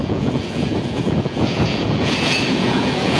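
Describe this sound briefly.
Steady rumble and clatter of a passenger express train's coaches running at speed on the track, with occasional sharp clicks.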